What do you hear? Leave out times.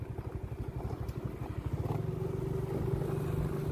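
Small step-through motorcycle engine running under way on a rough dirt road, its drone swelling and easing several times with the throttle.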